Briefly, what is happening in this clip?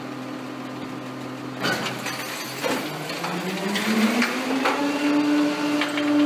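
Pak-Mor rear-loader garbage truck's engine dropping to a low idle.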